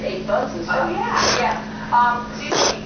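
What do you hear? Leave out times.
A girl talking softly and whispering.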